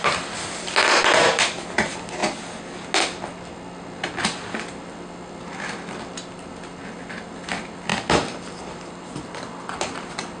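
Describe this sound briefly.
A cardboard shipping box being opened: packing tape slit and pulled, and cardboard flaps scraping and crackling in irregular bursts.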